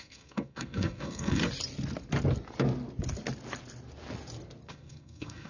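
Keys jangling with a run of irregular clicks and knocks as a car door is opened and someone climbs into the driver's seat; the sharpest knock comes about two and a half seconds in.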